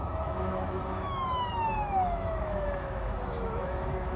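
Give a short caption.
A slow siren wail.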